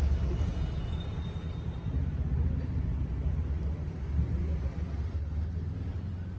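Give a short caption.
Road traffic running in a queue of cars on a busy city street.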